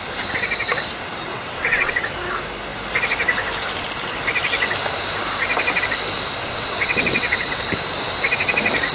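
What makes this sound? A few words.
frog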